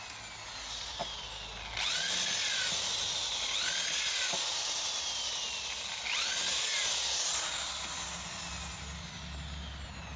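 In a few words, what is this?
electric drill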